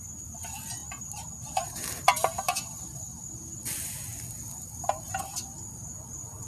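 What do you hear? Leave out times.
Night insects keeping up one steady high-pitched trill, over a log campfire crackling with a dozen or so sharp pops scattered through, the loudest sounds, several in quick clusters.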